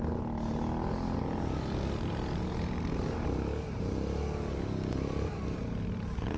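ATV engine running under load on a steep climb in low-range four-wheel drive, its pitch rising and falling with the throttle and climbing again near the end.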